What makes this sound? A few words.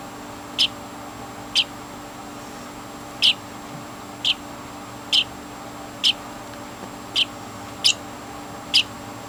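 cat and bird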